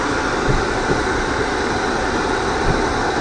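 Steady cabin noise inside a Mercedes: the ventilation fan blowing over the idling engine, with a couple of soft bumps.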